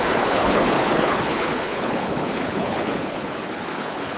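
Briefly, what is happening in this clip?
Ocean wash.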